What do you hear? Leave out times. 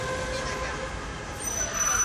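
Crowd of protesters talking and calling out over a low traffic rumble.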